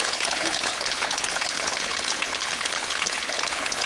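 Audience applauding: a dense, irregular patter of many hand claps.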